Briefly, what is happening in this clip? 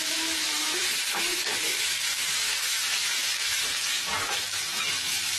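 Broccoli florets sizzling in a frying pan, a steady hiss that slowly dies down. Now and then a wooden spatula knocks lightly against the pan as it turns the broccoli.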